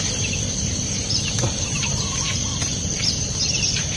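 Outdoor ambience: small birds chirping now and then over a steady high insect drone, with a low rumble underneath.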